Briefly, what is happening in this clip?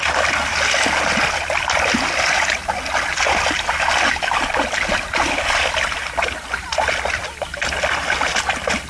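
Water splashing and sloshing around a dog wading in shallow water, in irregular surges with a few sharper splashes.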